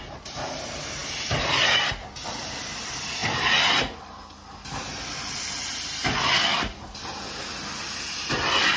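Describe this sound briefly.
Carpet-extraction stair tool spraying and sucking across carpeted stair treads.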